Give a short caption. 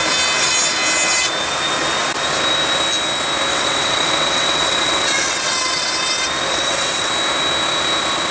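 Ryobi MTR-42 trim router running in a router table, its steady whine dipping under load each time the bit cuts a box-joint slot into plywood, with a rasping cutting noise.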